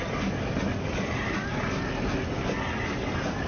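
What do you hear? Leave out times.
Narrow-gauge sugar-mill steam locomotive and its tender passing close by at a road crossing, a steady mechanical rumble and clatter of running gear and wheels on the track.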